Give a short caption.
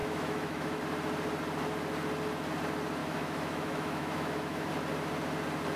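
DS-40 dust-suppression fog cannon running and spraying mist: a steady mechanical hum under a loud, even hiss of blown air and spray.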